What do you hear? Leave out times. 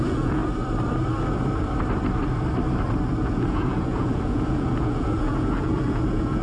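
Steady wind and road noise of travel at speed on a moving camera, with a droning hum that holds throughout.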